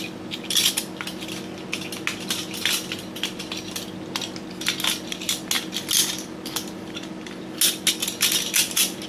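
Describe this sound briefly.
Hard plastic toy pieces being handled and set down on a wooden tabletop: irregular clicks, clacks and light rattles, including plastic toy handcuffs being worked.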